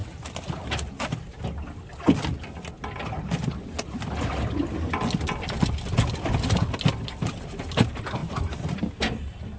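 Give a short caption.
Boat-deck sounds: a steady rumble of wind and water, with many scattered knocks and clicks on the deck.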